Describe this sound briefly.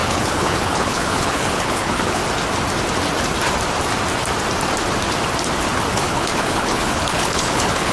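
Steady rain falling on a path and leafy branches: an even hiss with many scattered sharp ticks of individual drops.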